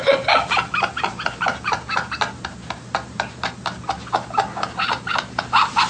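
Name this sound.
laughter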